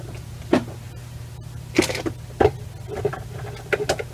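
A few light clicks and knocks of craft supplies being handled on a work table, the sharpest about three-quarters of a second in, over a faint steady hum.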